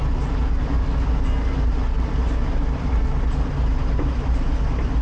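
Fishing boat's engine idling, a steady low rumble.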